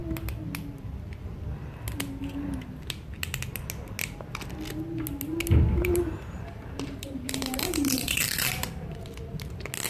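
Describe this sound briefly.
Thin plastic shrink-wrap being picked at and peeled off a plastic toy ball: steady crackling and crinkling of the film, with several louder rips.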